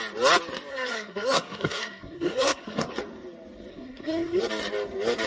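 A car engine being revved in quick blips, about once a second, each rev climbing fast and then falling away, with sharp cracks at the top of several. It settles lower for about a second midway before the revs pick up again.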